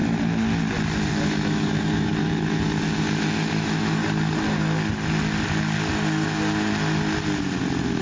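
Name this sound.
model aircraft engine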